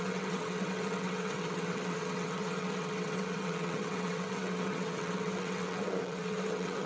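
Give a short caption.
Kubota SR-J5 combine harvester's engine running at a steady speed, heard from on the machine, a loud, even drone.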